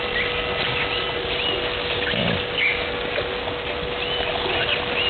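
Wild bush sounds: scattered short bird chirps over a steady tone, with one brief low animal call a little before halfway, the loudest sound here.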